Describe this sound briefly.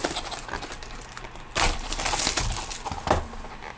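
Plastic wrapping of a 2017 Panini Absolute football card box and its packs being torn open and crinkled by hand: a steady run of irregular crackles and rips.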